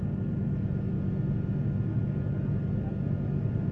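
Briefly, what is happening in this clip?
Steady cabin drone of a Boeing 777-300 climbing after takeoff, heard from inside the cabin.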